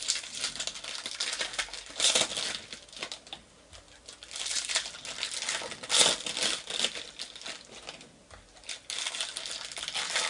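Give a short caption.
Foil wrappers of Bowman baseball card packs being torn open and crinkled by hand, in repeated bursts of crackling with short pauses between.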